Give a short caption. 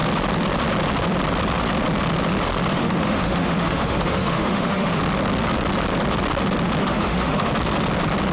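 Steady rush of wind buffeting the microphone of a bicycle descending fast on a mountain road, loud and unbroken.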